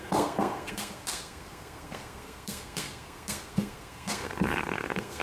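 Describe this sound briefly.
A kitten playing with a toy mouse against a wooden panel: scattered light taps and knocks.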